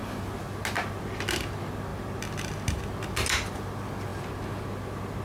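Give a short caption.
A handful of short, sharp plastic clicks as a Blu-ray disc is set into its plastic case and pressed onto the centre hub.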